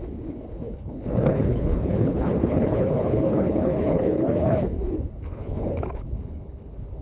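Wind rushing and buffeting over an action camera's microphone during a tandem paraglider flight. From about a second in, a steady tone rises over the wind for about three seconds, then falls away.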